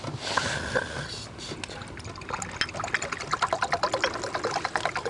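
Liquid poured from a green glass soju bottle into a small glass, glugging in quick, even pulses through the second half.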